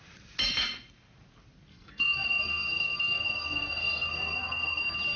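A short, sharp bang about half a second in, then a school bell ringing with one steady, unchanging tone from about two seconds in.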